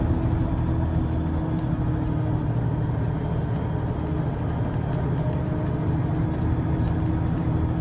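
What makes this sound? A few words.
truck engine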